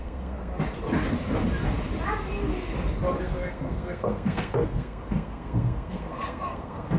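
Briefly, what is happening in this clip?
Interior of an ADL Enviro400H MMC hybrid double-decker bus with a BAE hybrid drive.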